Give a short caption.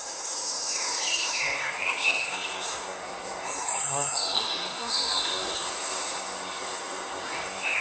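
Several birds chirping and trilling, with short gliding calls and buzzy trills in scattered clusters, over a steady hiss of background noise.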